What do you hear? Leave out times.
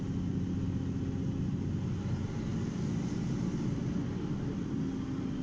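Engine of the vehicle being driven, heard from inside the cab: a steady hum that shifts pitch in steps and climbs slowly.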